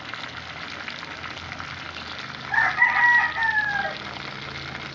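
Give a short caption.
Chicken pieces deep-frying in oil, a steady sizzle.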